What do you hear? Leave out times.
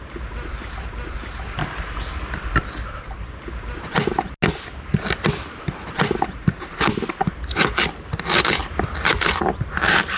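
Kitchen knife chopping vegetables on a plastic cutting board.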